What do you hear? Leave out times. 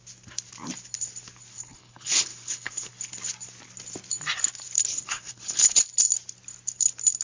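Australian cattle dog play-fighting with a person's hand: dog sounds amid many quick clicks and scuffles.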